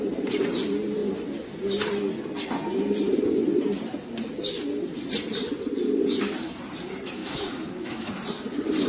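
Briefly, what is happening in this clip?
Domestic pigeons cooing, many overlapping coos that rise and fall without a break, with scattered short clicks among them.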